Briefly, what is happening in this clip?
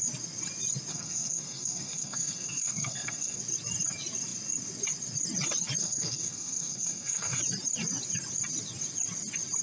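Crickets or other insects chirping steadily in a high, fast-pulsing trill.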